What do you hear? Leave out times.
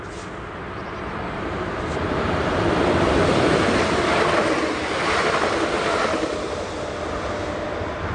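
Electric multiple-unit passenger train passing by.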